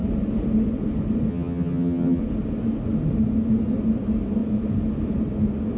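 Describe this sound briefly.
Passenger train running at speed, heard from inside the carriage: a steady rumble of wheels on rail with a constant droning hum.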